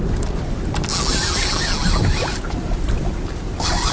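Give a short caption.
Wind buffeting the microphone in the open air at sea, a steady low rumble.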